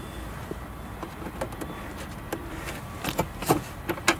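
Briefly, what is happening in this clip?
Scattered metal and plastic clicks and ticks as the steel coil spring is worked off the armrest's hinge rod.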